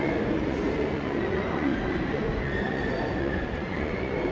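Suburban electric train running on the rails: a loud, steady rumble with faint high-pitched wheel squeal over it.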